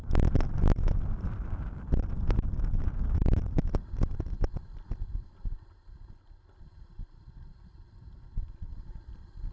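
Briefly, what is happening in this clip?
Mountain bike riding a rough dirt trail, heard through the action camera's microphone: a low rumble of wind and trail vibration with rattling and sharp knocks from bumps.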